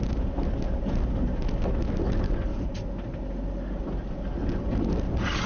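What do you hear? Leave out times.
Nissan Titan's V8 running as the truck crawls up a rough dirt trail, heard from inside the cab.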